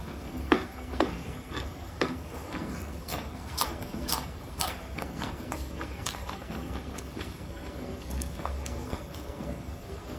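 Close-miked chewing of a mouthful of satay and rice, with irregular sharp crunches and mouth clicks throughout.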